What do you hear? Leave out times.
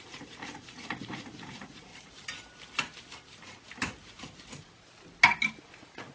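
Phillips screwdriver turning the CPU heatsink screws in a Dell Precision T5500 workstation: a long run of irregular small metal clicks, ticks and scrapes, with louder sharp clicks scattered throughout.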